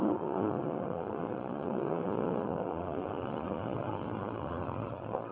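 Several demolition-derby cars running on a dirt track, their engines revving up and down, with two short knocks near the end.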